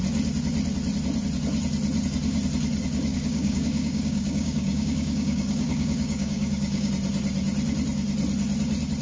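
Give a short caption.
Turbocharged Honda CB750 SOHC air-cooled inline-four idling loud and steady, just after start-up.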